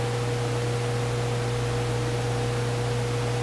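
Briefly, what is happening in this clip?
Steady low electrical hum with a faint higher steady tone.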